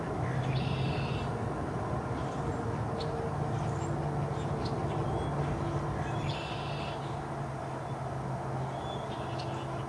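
Steady low mechanical rumble with a continuous hum. Over it a bird gives a short, buzzy call three times, about five seconds apart, among scattered faint chirps.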